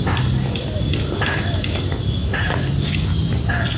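A steady high-pitched insect chorus, with scattered light rustles and ticks.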